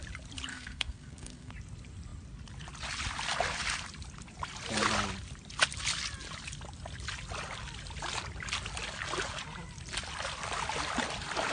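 Shallow muddy water sloshing and splashing irregularly as bare feet wade and hands grope in the mud for fish.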